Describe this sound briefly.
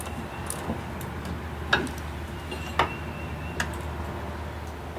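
Socket wrench ratcheting and tools clinking in short, irregular runs of clicks while tightening the loose bolts that hold a riding mower's engine to its frame.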